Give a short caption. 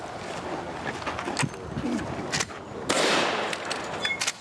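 A string of gunshots in a cowboy action shooting stage.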